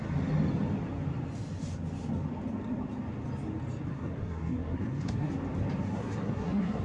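Volgabus-5270.GH city bus running along the road, heard from inside the cabin: a steady low engine hum with road noise, the engine note rising about half a second in and holding.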